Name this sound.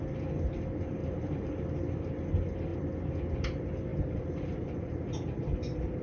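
cat eating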